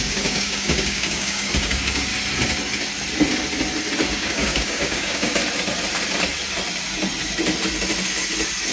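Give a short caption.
Bachmann Skarloey model locomotive running along the track with its train of wagons: a steady hissing whir from its small motor and wheels, with occasional small clicks as the wheels pass over rail joints.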